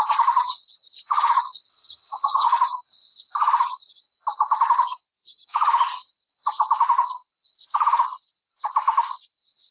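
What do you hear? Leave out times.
Taiwan barbet calling.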